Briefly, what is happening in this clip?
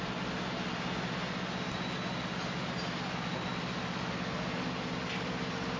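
Engine of the heavy multi-wheeled orbiter transporter carrying a space shuttle orbiter, running steadily: an even low hum over a constant rumble.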